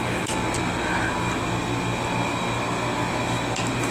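Steady background hiss of a room air conditioner running, with two short clicks, one about half a second in and one near the end.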